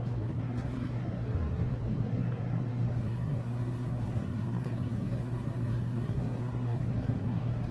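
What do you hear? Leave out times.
A steady low machine hum.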